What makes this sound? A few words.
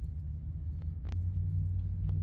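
car engine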